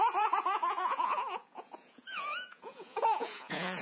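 A toddler laughing: a rapid run of belly laughs for about a second and a half, then a short high-pitched squeal a little after two seconds. Brief laughs and a breathy burst follow near the end.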